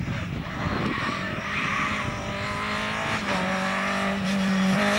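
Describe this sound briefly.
A Lada rally car's four-cylinder engine is worked hard, with tyres skidding and scrabbling as it slides through a slalom.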